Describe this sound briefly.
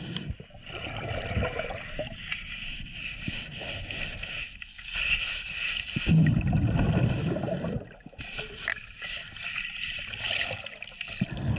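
Underwater breathing through a diver's regulator: a steady hiss on each inhale.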